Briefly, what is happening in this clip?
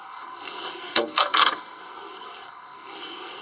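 Scattered light clicks and knocks of horse tack being handled.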